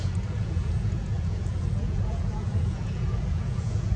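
Steady low outdoor rumble with faint background voices, and a brief noise at the very start.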